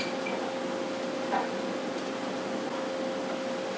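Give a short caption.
A table saw ripping oak boards.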